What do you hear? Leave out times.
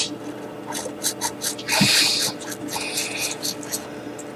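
Felt-tip marker scratching across paper in quick, irregular short strokes while colouring in, faint.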